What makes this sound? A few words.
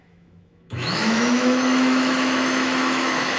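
hand dryer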